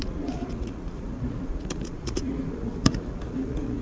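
A few scattered clicks of a computer mouse and keyboard, the loudest about three seconds in, over a steady low hum.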